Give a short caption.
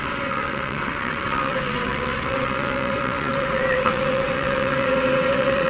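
JCB 3DX Super backhoe loader's diesel engine running close by, with a steady whine that wavers slightly in pitch as the load changes.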